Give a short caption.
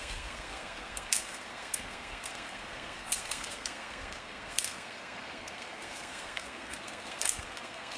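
Dry twigs and vines giving sharp snaps and cracks at irregular intervals, about a dozen, as undergrowth is pushed through and pulled at, with rustling and footsteps in leaf litter over a steady forest background hiss.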